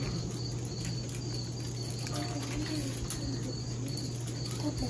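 Crickets chirping in a steady rhythm, about three high chirps a second, over a steady low electrical hum.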